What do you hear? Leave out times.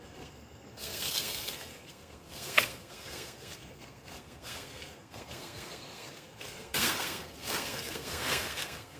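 Leafy branches and dry sticks rustling and swishing as they are handled.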